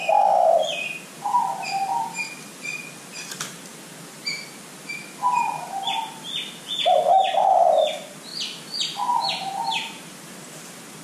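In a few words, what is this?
dove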